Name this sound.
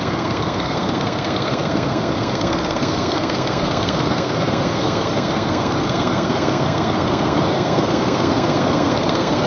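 boat engine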